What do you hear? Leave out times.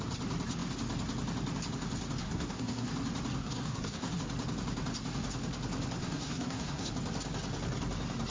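Combine harvester running steadily while cutting rice: a constant engine hum under a continuous rattle from the reel, cutter bar and header auger, heard from the operator's cab.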